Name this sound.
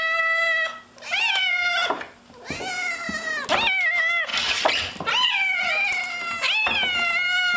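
kitten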